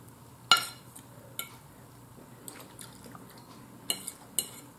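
A metal fork clicking against a plate a few times, the loudest about a second in, with faint chewing in between.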